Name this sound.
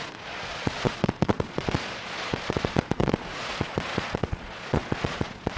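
fireworks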